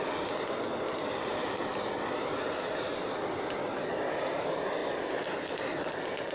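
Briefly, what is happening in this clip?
Steady roar of a strong gas flame cooking spicy chicken feet over direct fire, with sizzling and scattered clicks of metal utensils.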